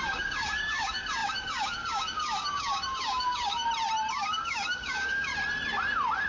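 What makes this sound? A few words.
police siren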